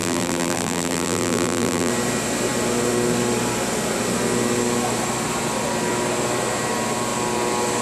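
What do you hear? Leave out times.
Steady machine-shop noise of CNC turning machinery running: an even hum and hiss with several steady whining tones and no sudden knocks or bangs.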